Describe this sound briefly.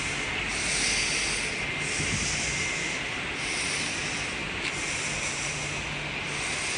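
Polregio EN57ALc electric multiple unit standing at the platform after braking to a stop: a steady low electrical hum over a broad hiss.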